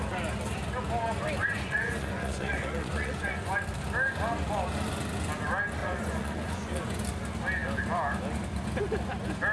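Modified New Edge Ford Mustang drag car's V8 idling with a steady, rough low rumble, while a voice talks over it.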